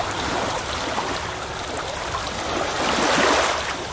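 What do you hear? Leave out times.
Sea water washing past a sailing catamaran's hulls.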